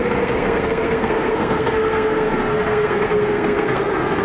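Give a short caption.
Interior running noise of a 1940-model metro car on the move: a steady rumble with a loud motor whine that slowly falls in pitch.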